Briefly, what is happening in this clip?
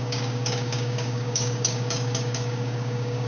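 A kitchen appliance motor running with a steady low hum.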